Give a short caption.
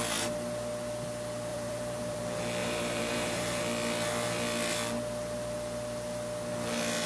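Bench buffer motor running with a steady hum while a loose-leaf cloth buffing wheel rubs over a carved wooden slingshot fork with a CA glue finish, polishing it to a gloss.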